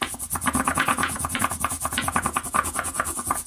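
Wax crayon rubbed quickly back and forth over a sheet of paper laid on a leaf, making a leaf rubbing: a fast run of scratchy strokes that starts about a third of half a second in.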